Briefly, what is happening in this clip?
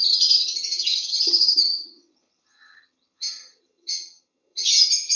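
Parakeets calling: harsh, high chirps and screeches in bursts, a few long runs and many short quick calls.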